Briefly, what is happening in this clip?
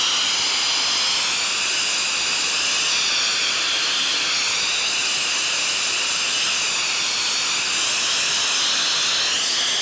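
Wet abrasive blaster nozzle running continuously, a loud, steady hiss of compressed air, water and abrasive stripping paint from steel, its tone wavering slightly throughout.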